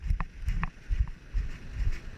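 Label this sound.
camera handling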